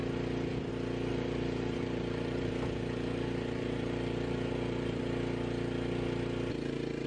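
Engine running steadily under load while the roll-off trailer's hydraulics winch a dumpster up onto the rail; its note shifts about six and a half seconds in.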